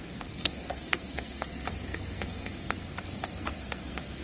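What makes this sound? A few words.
clicking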